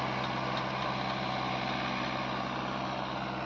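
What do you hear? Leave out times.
Mahindra Arjun Novo 605 tractor's diesel engine running steadily under heavy load as it drags a 9×9 disc harrow slowly in a low gear.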